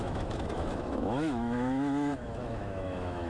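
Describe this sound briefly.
2019 KTM 150 SX single-cylinder two-stroke engine running under riding load.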